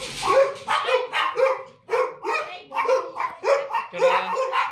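A dog barking repeatedly in a quick, even string, about two barks a second.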